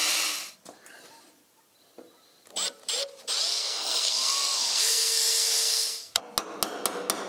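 An angle grinder runs on the tractor's bonnet grille and stops about half a second in; a drill then runs for about three seconds, drilling at a grille rivet. From about two-thirds of the way through, a hammer strikes a hand tool in a quick series of metal taps, roughly four a second, to knock the emblem loose.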